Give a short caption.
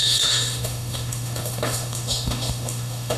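A dog eating dry food from a metal bowl.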